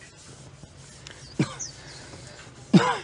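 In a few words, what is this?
cough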